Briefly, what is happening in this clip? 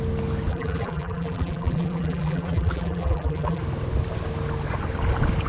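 Crab boat's motor running steadily, heard across open water, with a steady hum over a low rumble.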